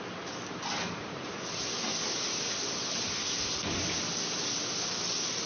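A single sharp knock about three and a half seconds in, over a faint steady hiss that begins about one and a half seconds in.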